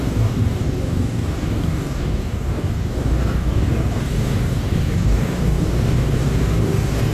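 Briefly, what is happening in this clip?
Steady engine and road noise from a motorcycle ride through city traffic: the bike's engine running, with the rumble of surrounding cars and motorbikes.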